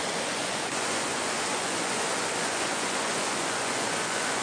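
Mountain waterfall cascading over boulders: a loud, steady rush of falling water.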